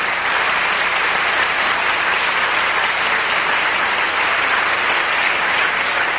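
Audience applauding, a steady dense clapping that holds at an even level throughout.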